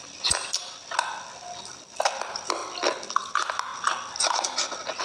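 Close-miked eating sounds: sharp bites, crunches and mouth clicks, coming thicker about halfway through as something is put in the mouth and bitten.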